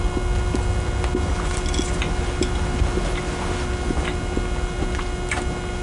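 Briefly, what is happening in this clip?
A person chewing a mouthful of crusty rye bread.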